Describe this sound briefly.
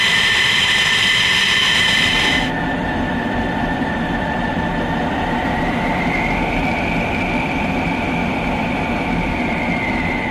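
F-16 fighter jet engines running on the ground: a steady high turbine whine over a loud rushing hiss.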